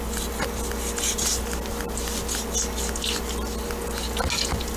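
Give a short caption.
A knife and gloved hands cutting raw chicken meat off the carcass in a bowl.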